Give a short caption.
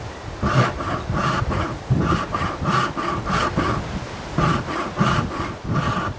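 Disston No. 5 brass-backed backsaw, filed with 6 degrees of rake and 5 degrees of fleam, cutting down through a small piece of wood by hand.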